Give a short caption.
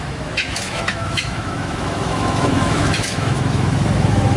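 A metal spatula scraping and clacking against a large wok as a big batch of fried rice is stirred, over a steady low rumble.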